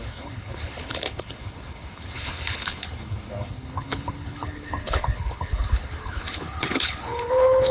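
Tall jaragua grass rustling and brushing against the phone, with scattered clicks. Near the end an animal call sounds once, a steady held note of about a second and the loudest sound here.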